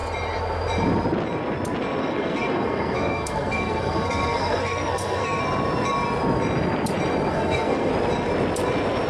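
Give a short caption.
Freight train rolling slowly past close by, with New York, Susquehanna & Western locomotive No. 3040 and its string of covered hopper cars. The wheels squeal steadily on the rails, the squeal wavering gently up and down in pitch, and scattered sharp clicks come from the wheels.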